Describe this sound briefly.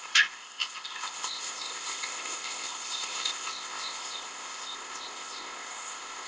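Puppies playing.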